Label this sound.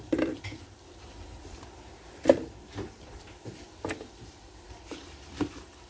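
food processor bowl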